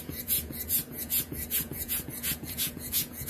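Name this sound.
air blower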